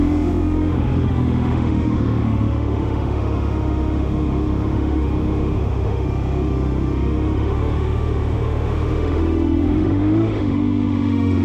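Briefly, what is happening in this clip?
Dual-sport motorcycle engine running as the bike is ridden, its pitch rising and falling several times with throttle and gear changes.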